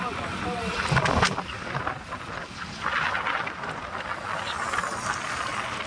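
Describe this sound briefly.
Steady rushing noise of a vehicle moving along a paved highway, with wind on the microphone.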